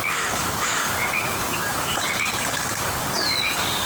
Jericho Park, Vancouver, BC, Canada - Jericho Park : the birds, the frogs and the jogger.